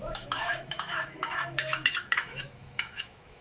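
Metal spoon scraping and clinking against a ceramic bowl in a run of quick strokes, scraping a mixture out into a jug, with two sharper clicks near the end.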